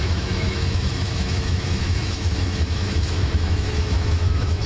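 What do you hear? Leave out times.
Freight train tank cars rolling past close by: a steady rumble of steel wheels on rail, with clicks over the rail joints and a faint wheel squeal.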